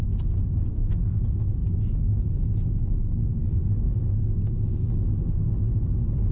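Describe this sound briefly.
Steady low rumble of a car's engine and tyres heard from inside the cabin while driving, with a few faint ticks scattered through it.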